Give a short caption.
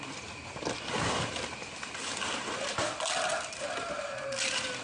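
Irregular sharp snaps, crackles and rustling, over a steady high-pitched insect drone.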